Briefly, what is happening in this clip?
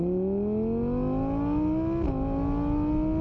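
Motorbike engine accelerating through the gears.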